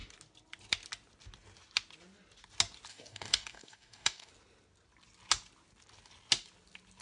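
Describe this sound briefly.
Hand-held chopping tool chopping cooked chicken and vegetables in a stoneware deep covered baker.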